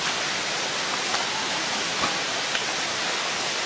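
A steady rush of running water, with a few faint ticks about a second in and again past the middle.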